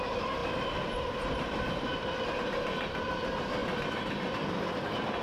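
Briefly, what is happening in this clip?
Freight cars of a passing CSX train rolling by close at speed: a steady rumble of steel wheels on rail with clicking over the rail joints and a faint steady ringing tone.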